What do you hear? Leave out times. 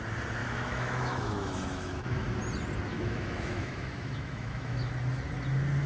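Street traffic.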